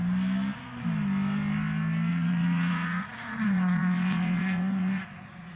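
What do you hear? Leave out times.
Honda Civic VTi rally car engine accelerating hard through the gears.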